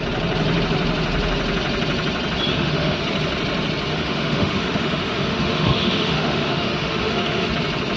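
Engines idling in slow, packed city traffic, heard from inside a car through its windscreen, as a steady engine rumble.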